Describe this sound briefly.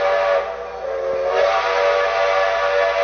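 Steam whistle of ex-Grand Trunk Western 2-8-2 Mikado steam locomotive No. 4070 blowing four blasts, long, long, short, long: the standard grade-crossing warning signal.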